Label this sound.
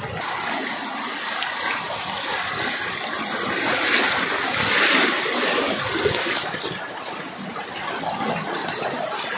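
floodwater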